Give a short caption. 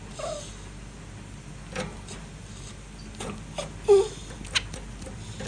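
Zebra finch shaking and fluttering its wet feathers after a bath.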